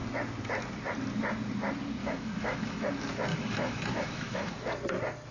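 Toy model train engine running along the track toward the station: a steady rhythm of chuffs, about three a second, over a low motor hum, with one sharp click about four and a half seconds in.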